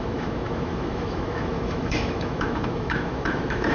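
A small screwdriver and wire working at the screw terminal block of a Gecko G540 stepper driver. After about two seconds of faint steady hum come five light, sharp clicks and taps, about half a second apart.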